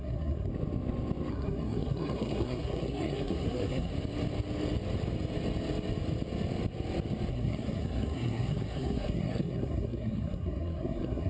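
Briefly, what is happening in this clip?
A racing pickup truck's engine at full race load, heard from the truck's own bed, its pitch rising and falling several times as the driver accelerates and lifts around the dirt oval, over a constant low rumble.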